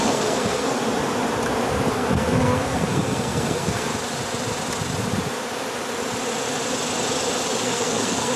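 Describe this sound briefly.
A honey bee colony buzzing in a steady hum around its exposed nest, stirred up by having its comb cut out.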